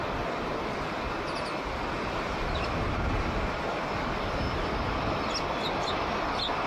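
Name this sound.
aircraft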